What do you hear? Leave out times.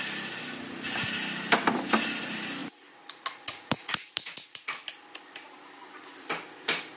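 Rusty iron bolt being worked out of old boat timber with locking pliers: metal grating and clicking over a steady low hum.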